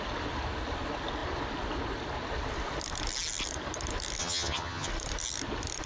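A fishing reel cranked in quick, uneven spurts, its gears whirring and ticking. It starts about two and a half seconds in and stops near the end.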